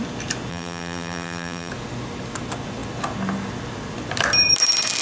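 Light metallic clicks and taps as a dial-gauge torsiometer is unclamped and handled on a steel torsion specimen, then near the end a louder bell-like metallic ring lasting under a second that stops suddenly.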